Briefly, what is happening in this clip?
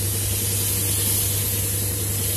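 Compressed-air gravity-feed paint spray gun hissing steadily as it sprays paint onto a car's body panels, with a steady low hum underneath.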